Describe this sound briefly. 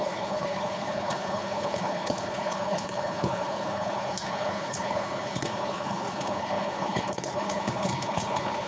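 Electric hot-air popcorn maker running, its blower whirring steadily.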